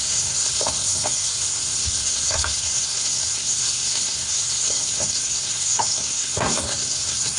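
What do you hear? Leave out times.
Butter sizzling steadily in a hot electric skillet as slices of delicata squash are laid in one by one, each set down with a short tap over the hiss.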